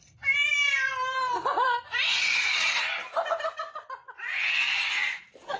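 Domestic cat yowling: two long, wavering meows, then two harsh, noisy cries of about a second each.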